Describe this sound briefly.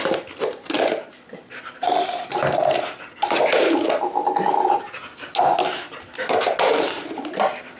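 A dog panting while it picks up small plastic nesting cups and drops them into a plastic bucket, the cups clattering and knocking against each other in a string of short sharp clacks.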